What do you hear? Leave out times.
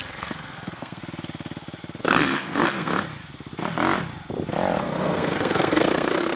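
Suzuki RM-Z250 four-stroke single-cylinder dirt bike engine revving in repeated bursts, its pitch rising and falling with the throttle.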